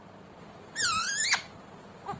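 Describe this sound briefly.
Indian ring-necked parakeet giving four high, squeaky calls.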